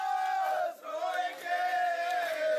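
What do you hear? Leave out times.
Men chanting a noha, a Shia lament, in unison into a microphone. The phrases are made of long held notes.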